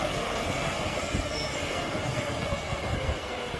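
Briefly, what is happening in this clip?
Sikorsky S-76 ambulance helicopter spooling down after engine shutdown: a falling turbine whine with several tones sliding steadily downward as the main and tail rotors slow, growing gradually quieter.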